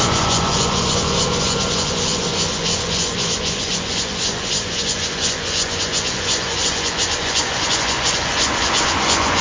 Jianxing Rd., Jhiben - Cicadas sound
Cicadas sound, Traffic Sound, Very hot weather
Zoom H2n MS + XY